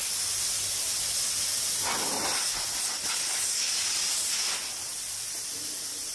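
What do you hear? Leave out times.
Freon refrigerant gas hissing out of an open copper tube at a refrigerator's filter drier and capillary tube, a cleaning flush of the refrigeration circuit. The hiss is steady.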